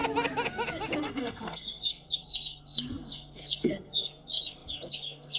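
Baby chicks peeping: a rapid string of short, high, downward-falling peeps, several a second, starting about one and a half seconds in.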